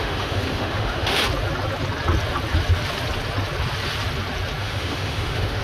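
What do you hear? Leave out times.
Tomato sauce simmering and bubbling in a nonstick frying pan, a steady gurgling.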